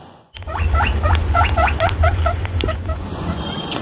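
A quick run of about fifteen short, high squeaks, each falling in pitch, about five a second, starting after a brief silence and stopping about three seconds in. A low steady hum runs underneath.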